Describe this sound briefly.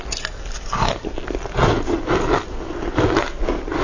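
Close, crisp crunching and crackling of a crumbly frozen green food being bitten and chewed, a dense run of irregular crunches with no pause.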